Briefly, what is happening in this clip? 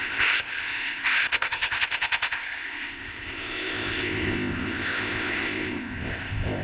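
Motorcycle engines revving.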